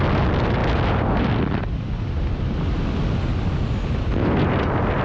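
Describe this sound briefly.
Wind rushing and buffeting over a skydiver's helmet-mounted camera microphone, loud and steady.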